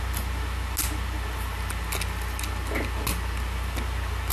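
K'nex plastic pieces clicking together as a connector is pressed onto a rod: a sharp snap about a second in, another a little after three seconds, and a few fainter clicks of plastic parts being handled.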